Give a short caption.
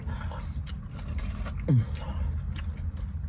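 Mouth sounds of chewing fries, with faint clicks and crinkles, over a steady low hum in the car cabin.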